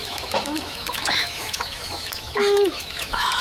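Chickens clucking in a few short calls, the loudest just before two and a half seconds in, with scattered light clicks.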